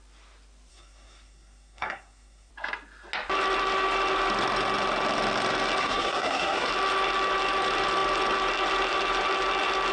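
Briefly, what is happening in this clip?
Milling machine spindle running with a steady whine as a small end mill works a pin held in a collet block.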